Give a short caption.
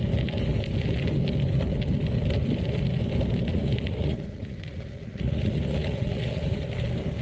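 Wind rushing over a handlebar-mounted camera and tyres rolling on a gravel and sand track as a gravel bike is ridden at speed, with a rattle from the bike.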